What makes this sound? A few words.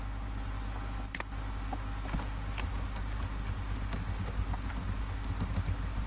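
computer keyboard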